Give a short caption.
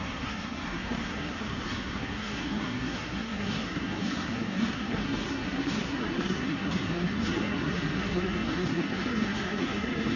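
A freight train of container wagons rolling past with a steady rumble, its wheels clicking repeatedly over the track, getting a little louder as it goes.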